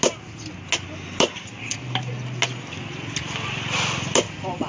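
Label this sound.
hammer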